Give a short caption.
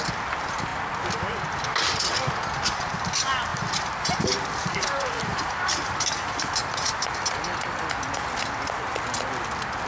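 Horses' hooves clip-clopping on turf in an irregular run of knocks.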